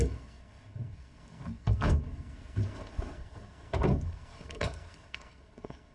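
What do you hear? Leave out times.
Wooden cabinet doors being opened and pushed shut by hand: about half a dozen sharp knocks and latch clicks.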